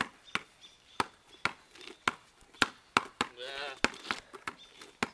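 Basketball dribbled low and fast on asphalt, a quick run of bounces about two to three a second.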